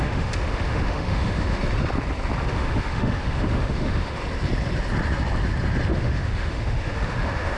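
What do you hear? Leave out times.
Steady wind buffeting the microphone, mixed with tyres rolling over a loose gravel track, as an RFN Rally Pro electric dirt bike rides along.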